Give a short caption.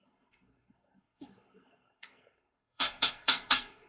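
A plastic ladle stirring vegetables in a slow cooker's crock, with a few faint knocks.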